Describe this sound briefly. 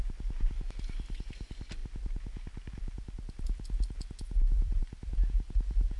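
Wind buffeting the camera's microphone.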